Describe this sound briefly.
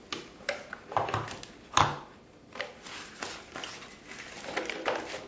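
Handling noise of a label roll and its plastic spindle being seated in a thermal transfer label printer: scattered plastic clicks and knocks, with paper rustling as the label strip is pulled through the guides.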